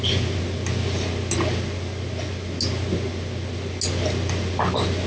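Computer mouse buttons clicking, sharp single clicks spaced irregularly with a quicker cluster of them in the last second and a half, over a faint steady low hum.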